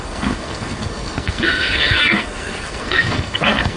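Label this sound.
horse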